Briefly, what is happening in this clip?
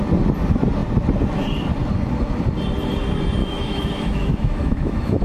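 Steady road and wind rumble from riding in traffic.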